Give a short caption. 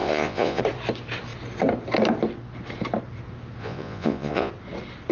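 Irregular light clicks, taps and rubbing of hard plastic on plastic as a plastic mounting bracket is fitted against a headlight housing, coming in small clusters.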